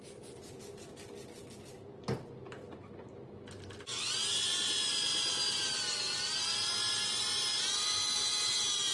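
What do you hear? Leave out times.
Electric drill spinning a 400-grit polishing disc on a flexible pad over wet marble. After a single click.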